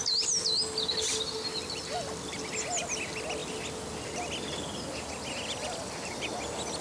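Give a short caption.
A brood of two-week-old mallard ducklings peeping, many short high calls overlapping almost without pause.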